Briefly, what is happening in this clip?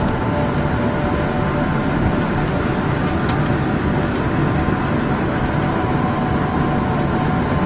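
Steady airliner cabin noise while taxiing: the engines' low hum and the air-conditioning rush, with a faint steady whine and a few light ticks.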